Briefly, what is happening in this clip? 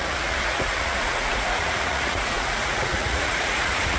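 Steady background noise with a low rumble on the microphone and faint, indistinct voices.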